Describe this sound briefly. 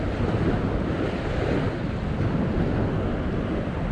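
Beach ambience.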